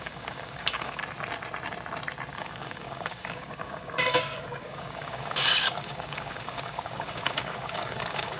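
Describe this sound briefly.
Spicy braised cod (daegu-jjim) in red chili sauce simmering in a pan, a steady bubbling and sizzling. A few sharp clinks and knocks, like a utensil striking the pan, cut through it.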